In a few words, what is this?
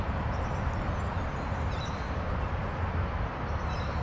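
ambience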